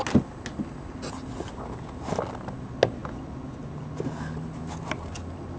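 Light, irregular taps, clicks and brief scratches of cats' paws and claws on a carpeted cat tree as the cats step and shift about on it.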